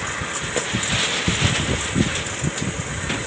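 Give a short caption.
Solar-powered borewell pump system running, with water rushing through the delivery pipe and drip-irrigation filter as a steady hum and a thin high whine.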